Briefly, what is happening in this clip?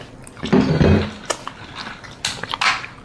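Close-miked chewing and mouth sounds of someone eating soft donuts.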